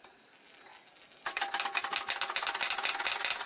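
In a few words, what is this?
toy steam hammer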